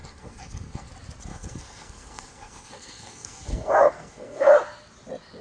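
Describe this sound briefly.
Bearded Collie barking at play.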